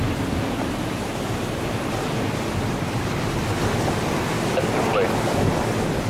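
Steady wind rush on the microphone over the low, even rumble of an Embraer E-Jet airliner's engines at taxi power. Two brief, short sounds come about five seconds in.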